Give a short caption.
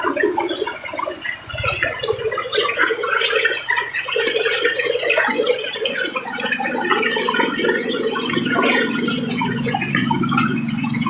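Water sloshing and dripping in many small splashes.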